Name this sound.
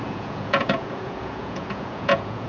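pool skimmer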